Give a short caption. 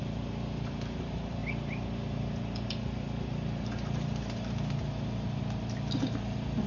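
Steady low mechanical hum.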